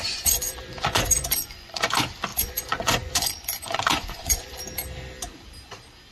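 Sharp clicks about once a second, with a faint hum in three short stretches between them, from a Skoda Superb's electrics as it is tried for a start on a flat battery. The clicks fade out near the end.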